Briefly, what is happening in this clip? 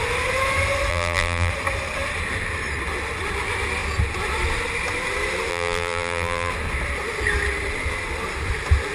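Go-karts running on the track, heard from on board: motor whine rising and falling in pitch as the karts speed up along the straights and slow into the corners, over a steady rushing noise.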